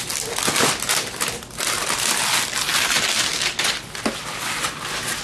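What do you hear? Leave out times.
Clear plastic wrapping crinkling and rustling in irregular bursts as a photography umbrella in its plastic sleeve is handled and pulled out of its box.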